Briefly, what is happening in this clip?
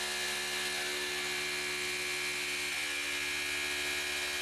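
Tormach PCNC 1100 CNC mill end-milling 6061 aluminum.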